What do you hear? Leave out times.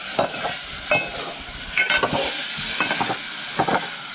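Food sizzling in a hot pan while being stirred, with repeated clinks and scrapes of a metal spoon against the pan.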